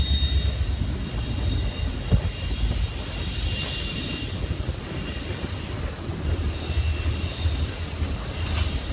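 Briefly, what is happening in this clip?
Freight train rolling through a rail yard: a steady low rumble from Norfolk Southern diesel locomotives and their cars, with faint high-pitched squeals that come and go.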